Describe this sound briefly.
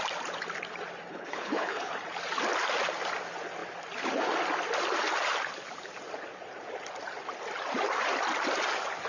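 Sea waves breaking and washing in.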